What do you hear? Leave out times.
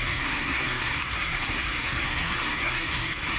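A car driving along a road with a steady rush of driving noise.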